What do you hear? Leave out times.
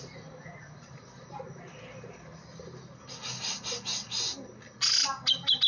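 Grey-cheeked bulbul (cucak jenggot, Alophoixus bres) singing in separate phrases. A loud harsh note opens it.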